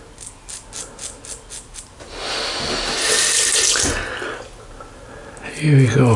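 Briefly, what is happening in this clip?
A 1940s GEM Flip Top G-Bar single-edge safety razor with a new blade scraping through lathered stubble in short, quick strokes, many in rapid succession.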